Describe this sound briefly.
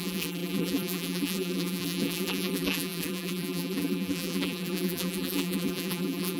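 Fine watercolour brush working on paper close up: irregular light clicks and ticks over a soft rustle.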